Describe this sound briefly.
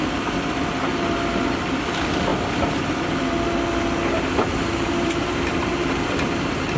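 Mahindra Earthmaster SX backhoe loader's diesel engine running steadily while the backhoe digs.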